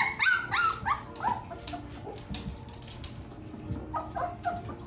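Dog whimpering in a quick run of short, high squeaks, about four or five a second, loudest at the start and fading out within two seconds, then a few more about four seconds in.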